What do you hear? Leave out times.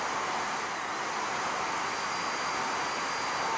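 Chainsaw running at high speed as it carves into a wooden post.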